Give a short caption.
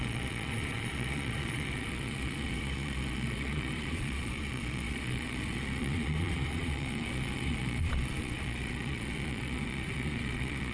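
Light aircraft's engine and propeller running steadily, heard inside the cabin with wind noise.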